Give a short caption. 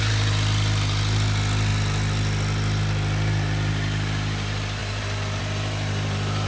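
Kawasaki Z1000SX inline-four engine with an Akrapovic aftermarket exhaust idling steadily.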